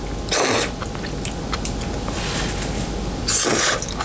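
Two loud slurps, about half a second in and again near the end, as a whole cooked octopus tentacle is sucked into the mouth, with small wet mouth clicks between them.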